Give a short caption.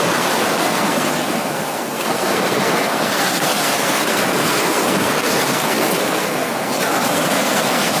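Small waves breaking and washing up on a sandy bay beach.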